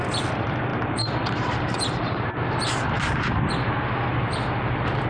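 Demolition site ambience: a steady low machine hum under outdoor noise, with scattered short knocks and brief high chirps.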